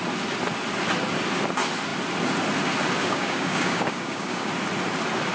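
Tornado wind passing close by, a loud, steady, deep rushing rumble. A few sharp clicks cut through it.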